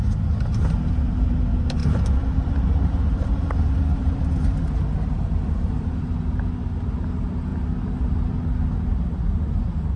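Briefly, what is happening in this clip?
A 1967 Corvette's 427 big-block V8 running under way, heard from the driver's seat as a steady low rumble at cruise.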